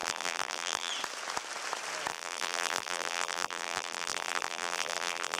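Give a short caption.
Large audience applauding steadily.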